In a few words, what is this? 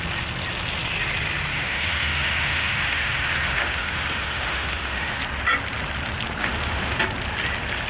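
frying food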